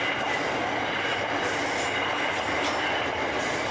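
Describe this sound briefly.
Container wagons of a long Pacific National freight train rolling past on steel rails: a steady wheel rumble and clatter, with a thin high wheel squeal running through it.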